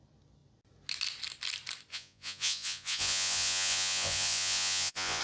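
Food frying in a hot pan: a few short crackling spurts, then a steady loud sizzle from a little past halfway, broken for an instant near the end.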